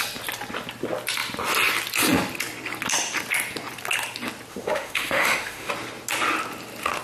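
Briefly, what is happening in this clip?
A person biting and chewing stewed lamb rib meat off the bone, heard close up as a rapid, irregular run of small clicks and smacks.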